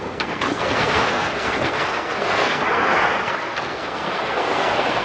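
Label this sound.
water splashing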